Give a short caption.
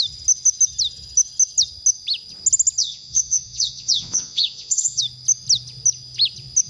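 Kolibri ninja sunbird singing.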